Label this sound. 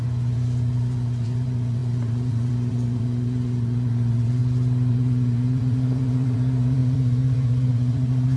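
airplane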